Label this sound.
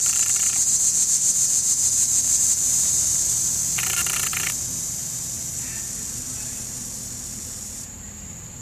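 insect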